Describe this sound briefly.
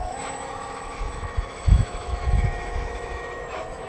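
Hydraulic pump of a radio-controlled model Liebherr 946 excavator whining steadily as the boom and bucket work.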